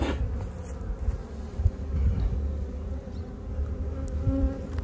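Honeybees buzzing steadily around an open hive, with a frame of bees and brood comb lifted out among them; a low rumble runs underneath.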